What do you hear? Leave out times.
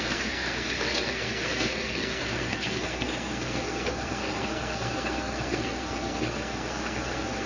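Backhoe loader's diesel engine running steadily, with its auger attachment raised and not drilling.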